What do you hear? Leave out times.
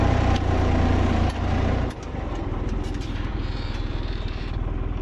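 New Holland TD80 tractor's diesel engine working steadily under load while pulling a plough.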